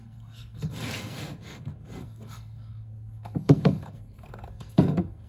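Engine oil from a Honda Grom pouring out of the drain-plug hole into a plastic drain pan, with a few short knocks and clunks near the end as the drain bolt and pan are handled.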